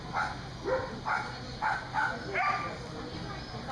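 Australian Shepherd barking about six times in quick succession while running an agility course.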